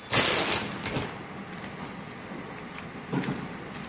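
Hands handling food at a kitchen counter: a brief soft rustle about half a second in, then quiet room tone with a faint low sound near the end.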